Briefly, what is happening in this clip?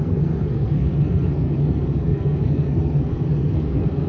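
Cabin noise of a Bombardier Q400 turboprop airliner on approach with its landing gear down, heard beside the propeller: a steady, loud, low drone of the PW150A engines and six-blade propellers mixed with airflow noise.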